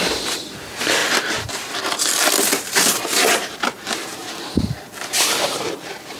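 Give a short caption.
Roll of roofing underlay membrane, black felt on one side and rubbery blue on the other, being unrolled and handled on a plank floor: scattered crinkling, rustling and light knocks.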